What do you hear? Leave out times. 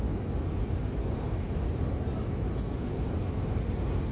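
Diesel engine of a large long-distance coach idling steadily close by.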